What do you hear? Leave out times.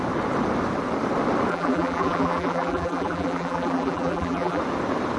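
Heavy rain pouring steadily on a street, with a car driving past through the water on the wet road.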